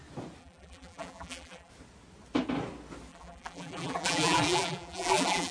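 A stack of metal hubcaps clattering and clanking together as it is pulled out of a car, with rummaging knocks. It starts with a sudden knock about two seconds in; the loudest clatter comes in the last two seconds.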